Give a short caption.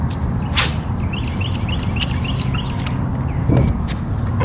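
Handling noise on a bass boat's deck as a caught bass is unhooked and lifted.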